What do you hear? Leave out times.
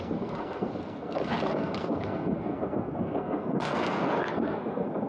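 Fireworks display: a continuous barrage of aerial shell bursts, with bangs and crackling over a steady rumble and several louder single reports.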